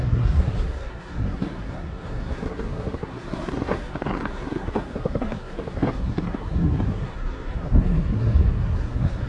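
Footsteps in fresh snow, irregular soft crunches, with wind buffeting the microphone as a steady low rumble.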